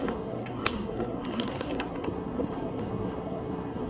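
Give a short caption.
Crunching of imo-kenpi, hard candied sweet-potato sticks, being chewed: many small crisp cracks.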